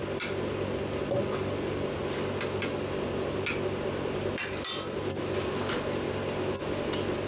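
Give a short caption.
A metal spoon clinks and taps against a stainless-steel ring mould and a bowl as scallop tartare is spooned and pressed into the mould.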